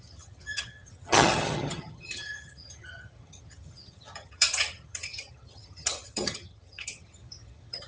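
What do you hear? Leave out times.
A metal spanner clinks and clicks irregularly against the casing nuts of a monoblock water pump as they are loosened.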